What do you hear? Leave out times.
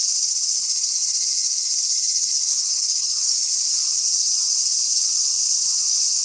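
Steady, high-pitched shrill chorus of insects, unbroken and unchanging in level.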